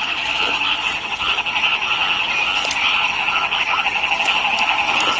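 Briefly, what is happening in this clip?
A chorus of small field frogs calling after heavy rain, a dense, steady, pulsing trill of many voices.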